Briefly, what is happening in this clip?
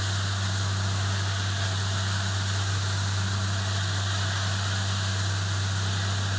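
Truck-mounted borewell drilling rig running steadily while drilling, its engine and air compressor giving a loud, constant low hum under a hiss, as water and mud spray out of the borehole.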